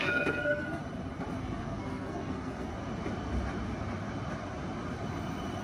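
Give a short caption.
Light rail tram running past close by on its rails, a steady rumble and hiss of wheels and motors.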